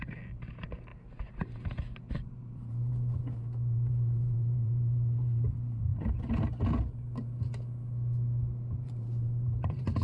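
Consew 226 industrial sewing machine's motor running with a steady low hum, while fabric and vinyl are rustled and shifted under the presser foot. There are louder bursts of handling noise about five and a half to six and a half seconds in and again about nine and a half seconds in.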